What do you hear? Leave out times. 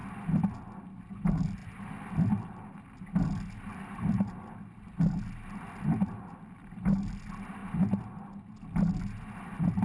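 Quad sculling boat being rowed.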